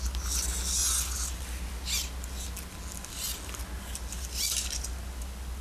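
Ecoflex silicone skin and its fabric cover squeaking and rubbing against each other and the robot arm as they are stretched and squeezed by hand, in several short scrapes over a steady low hum.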